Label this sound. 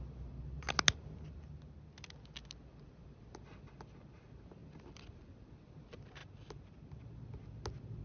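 pen on paper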